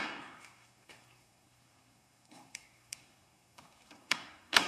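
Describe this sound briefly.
Hands working a pickup truck's plastic-sheathed wiring harness and its clips: scattered light clicks and taps.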